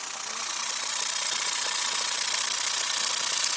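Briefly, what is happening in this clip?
Wilesco Robert Fulton toy steam engine running steadily.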